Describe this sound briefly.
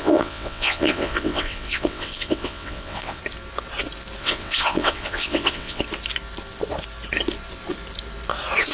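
Close-miked eating of soft, juicy fruit: wet chewing with small clicks and smacks.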